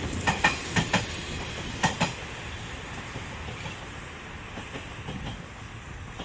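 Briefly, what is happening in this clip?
Hanshin Railway limited express electric train passing close, its wheels clattering over the rail joints in quick runs of strikes.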